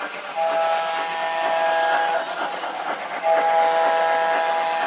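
MTH Blue Comet O-gauge model steam locomotive, running with a Daylight sound file, sounding two long steam-whistle blasts from its onboard speaker as it rolls past. Under the whistle is the steady rolling of the model's wheels on the track.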